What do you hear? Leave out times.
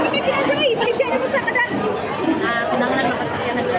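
Indistinct chatter of many overlapping voices in a busy food-court dining hall, with no one voice clear.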